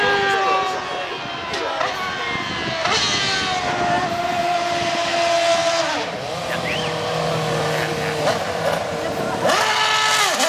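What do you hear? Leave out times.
Lotus Renault R31 Formula One car's V8 engine at high revs, the pitch stepping with each gear change.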